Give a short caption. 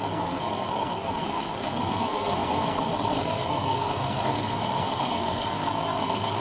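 HO scale model coal train running past.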